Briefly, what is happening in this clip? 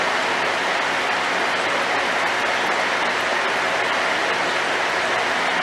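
Steady rushing water noise from running aquarium equipment, with a faint low hum underneath.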